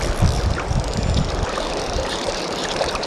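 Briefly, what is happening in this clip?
Steady rush of a shallow, riffled river flowing over rocks.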